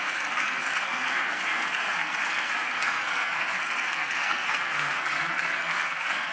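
Members of parliament applauding from their benches: steady, dense clapping.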